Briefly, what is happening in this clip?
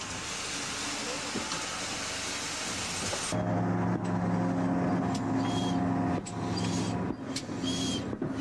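Steam locomotive: an even steam hiss.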